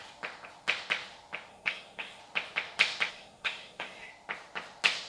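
Chalk tapping and scratching on a blackboard during writing: a quick, uneven run of sharp taps, about three a second. The loudest tap comes about four and a half seconds in, and then the writing stops.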